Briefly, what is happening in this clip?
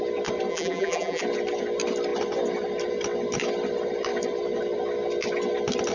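Pre-cut paperboard tabs snapping and popping out of a 3D puzzle piece as they are pressed through with a pointed tool: scattered sharp clicks at an uneven pace, over a steady low hum.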